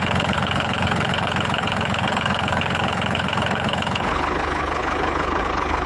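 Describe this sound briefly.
Tractor engine running steadily.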